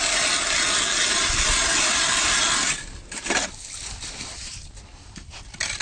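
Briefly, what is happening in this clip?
Hand ice auger drilling through thin first ice.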